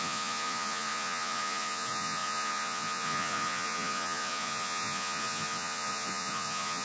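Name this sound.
vacuum cleaner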